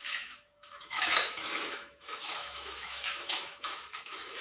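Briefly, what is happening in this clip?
Crisp fuchka (pani puri) shells being cracked open with fingers and crunched, in an irregular run of crackles and snaps, with light clinks of a steel bowl.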